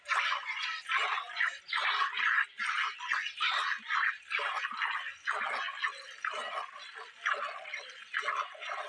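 Milk squirting from a Jersey cow's teats into a steel bucket during hand milking: short rhythmic squirts, about two a second, each stream splashing into the pail.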